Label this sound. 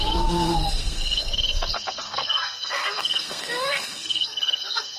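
cricket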